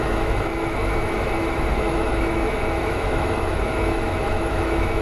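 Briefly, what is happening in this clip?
Apple Xserve G5 server's cooling fans running steadily at idle, a constant rush of air with several steady whining tones on top.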